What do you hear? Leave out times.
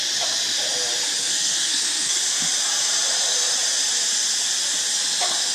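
Steady, high-pitched chorus of insects, with a few faint short calls from small animals mixed in. No engine rumble from the high-flying airliner is audible.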